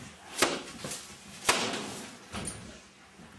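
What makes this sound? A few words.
bang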